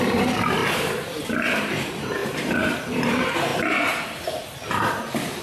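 Pigs grunting: a string of short grunts about a second apart, of the kind a boar makes while mounting a sow.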